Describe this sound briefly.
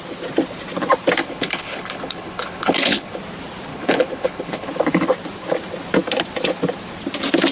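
Hands working a plastic basket and its handle while fitting a white strip to it: irregular clicks, taps and rustles.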